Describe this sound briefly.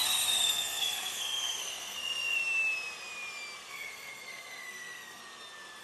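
Solar T62-32A small gas-turbine engine being spun up by its electric starter.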